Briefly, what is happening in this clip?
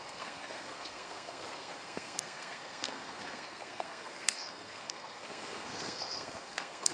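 Steady rushing background noise with a few sharp clicks scattered through it.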